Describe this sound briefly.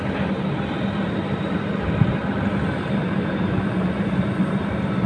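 Steady low rumble of machinery running, with a constant hum and small irregular low thumps.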